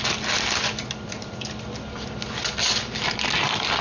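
Paper crinkling and rustling as a sheet of pie dough lying on paper is handled, growing louder near the end, with a few light clicks before it. A faint steady hum runs underneath.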